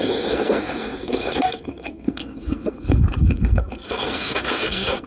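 Blowing on a hot spoonful of corn cheese for about a second and a half, then chewing it: scattered clicks and soft wet mouth sounds of sweet corn and melted mozzarella being eaten.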